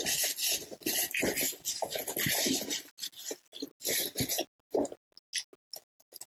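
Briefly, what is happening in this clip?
Close-up chewing of a mouthful of chicken taco.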